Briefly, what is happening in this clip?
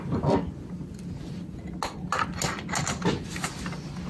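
Light, sharp metallic clicks and taps of hand tools (a ratchet and a spark plug socket on an extension) being handled at an engine's spark plug well.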